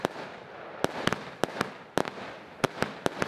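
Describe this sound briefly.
Jack 2 consumer firework battery firing: a dense, unbroken run of shots and popping, crackling bursts.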